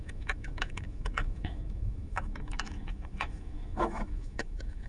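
Irregular small plastic clicks and taps from a Garmin eTrex handheld GPS being handled while fresh batteries are fitted, with sharper clicks about one and a half seconds in and again a little after three seconds.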